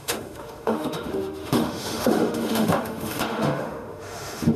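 Steel drums and their lids being handled: a series of knocks and scrapes, several with a short metallic ring, as the barrels of a drum retort kiln are set up.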